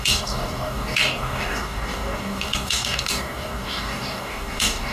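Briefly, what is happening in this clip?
Sparse small clicks and taps of hand tools against a circuit board during soldering, a dozen or so over the stretch.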